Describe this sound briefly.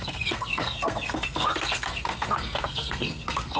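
A flock of chickens, many chicks peeping with hens clucking among them.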